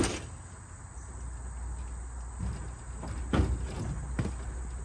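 Soft top fabric and its folding frame being swung over a truck's roll bar: a few rustling swishes and knocks, the loudest right at the start and a sharp knock near the end.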